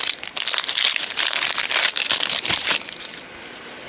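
Trading-card pack wrapper crinkling and rustling as it is handled and pulled open, a dense crackle for about three seconds that then dies away.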